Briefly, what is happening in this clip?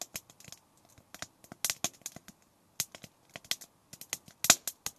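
Firewood crackling and popping as it burns in a titanium wood stove.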